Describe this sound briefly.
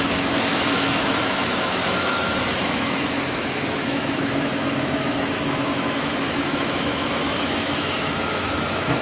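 Several robot vacuum cleaners (iRobot Roombas, a Xiaomi Mi Robot Vacuum-Mop 1C and a Samsung POWERbot) running at once, a steady whir of suction fans and brushes with a low hum that swells and fades. A few light clicks come through now and then.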